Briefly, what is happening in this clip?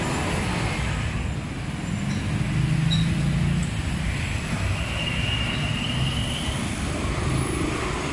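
Street traffic: vehicle engines and tyre noise making a steady rumble.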